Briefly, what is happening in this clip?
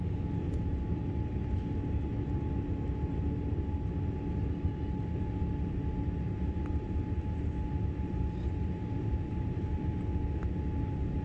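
Jet airliner cabin noise at a window seat: a steady rumble of engines and rushing air with a constant hum above it, as the plane descends on approach with its flaps extended.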